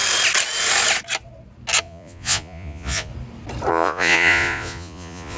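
Cordless power tool running, backing out the bolts that hold the ignition coil pack, and stopping about a second in. It is followed by a few sharp clicks and rattles as the bolts and the coil pack are handled.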